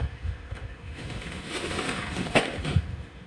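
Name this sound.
plastic bag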